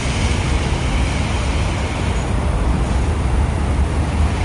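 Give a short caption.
Steady low outdoor rumble with no distinct event in it.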